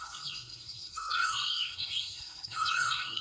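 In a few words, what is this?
birds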